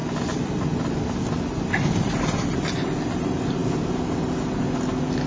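Car driving along, heard from inside the cabin: a steady rush of road and engine noise with a faint low hum.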